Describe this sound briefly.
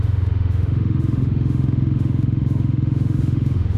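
Royal Enfield motorcycle engine and exhaust running under way, heard from the rider's position. The engine note drops and picks up again several times with changes of throttle and gear.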